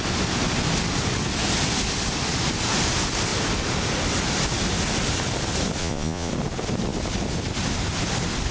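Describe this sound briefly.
Ocean surf breaking and washing over a rocky shoreline, a steady rush, mixed with strong wind buffeting on the microphone.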